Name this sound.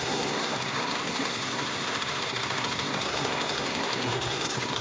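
motorcycle engine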